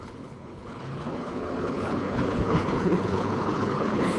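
Jet ski engine powering a flyboard, running with a steady hum that grows steadily louder as the throttle is opened.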